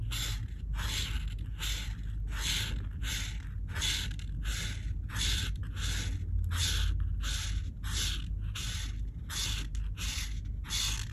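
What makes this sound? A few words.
marker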